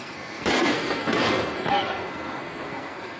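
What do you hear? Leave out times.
Aerial fireworks shells bursting.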